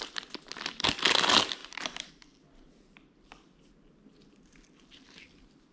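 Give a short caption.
Clear plastic bags crinkling and rustling as gloved hands unwrap engine valves from their packaging.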